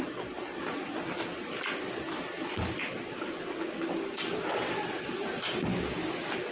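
Close-up mouth sounds of a person eating with his hands: chewing and wet lip smacks, with a handful of sharp smacks spread through, over a low steady hum.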